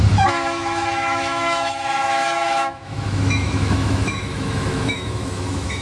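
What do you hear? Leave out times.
Norfolk Southern EMD SD60I diesel locomotive's air horn sounding the grade-crossing signal, long, long, short, long.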